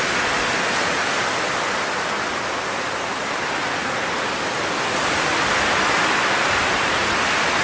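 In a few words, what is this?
noise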